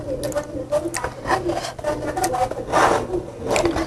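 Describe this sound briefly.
A person chewing a mouthful of rice and fried glass noodles close to a clip-on microphone.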